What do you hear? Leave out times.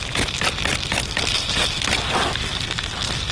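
Sausages sizzling in a frying pan over a log campfire, with the fire crackling.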